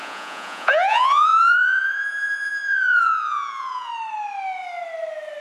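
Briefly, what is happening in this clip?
A fire engine idling.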